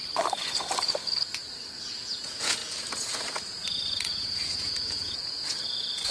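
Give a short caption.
Steady high-pitched insect drone with scattered sharp clicks and rustles.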